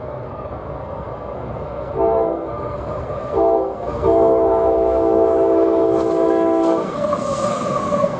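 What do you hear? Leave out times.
Horn of a CSX GE diesel freight locomotive sounding for a grade crossing: a long blast, two short ones.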